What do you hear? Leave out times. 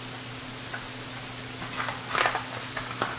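Cardboard handling: hands lifting a cardboard insert tray out of a smartphone box. Scattered soft taps and scrapes.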